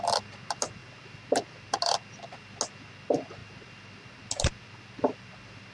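Computer mouse clicking and its scroll wheel ticking: a dozen or so short, irregular clicks, the sharpest about four and a half seconds in.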